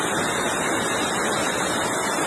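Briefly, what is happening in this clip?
Jet aircraft engines running on a carrier flight deck.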